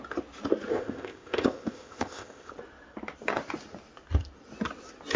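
Handling noise: light rustling and small clicks as papers and a cordless LED work light are handled, with a low thump about four seconds in and a sharper knock near the end as the work light is lifted and moved.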